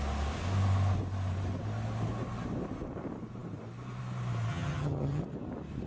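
Ferrari FF's 6.3-litre V12 engine pulling away at low speed. Its note steps up in pitch about half a second in, climbs gently, then drops back about four and a half seconds in.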